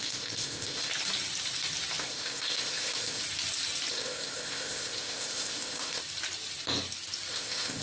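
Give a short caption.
Semolina-coated rohu fish steaks shallow-frying in oil on a flat iron tawa: a steady sizzle with fine crackling.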